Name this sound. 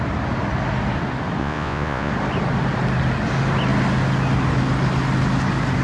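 engine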